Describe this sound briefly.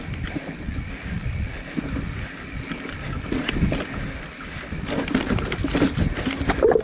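Mountain bike (Commencal Meta Trail 29) clattering down a very rocky trail with steps and drops: a continuous, irregular rattle and knocking of tyres, chain and frame over the rocks.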